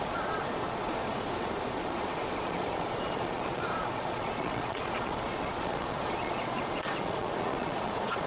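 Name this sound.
ambience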